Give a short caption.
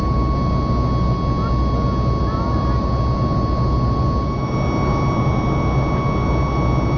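Inside the cabin of a Boeing 737 MAX 9 in flight, by the wing: steady loud rush of airflow and engine noise from its CFM LEAP-1B turbofan. A steady high whine sits on top, with fainter higher tones.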